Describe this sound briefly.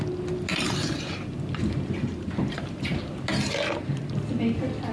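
Long metal spoon stirring pasta in a brothy sauce in a stainless steel sauté pan, clinking and scraping against the pan at irregular intervals.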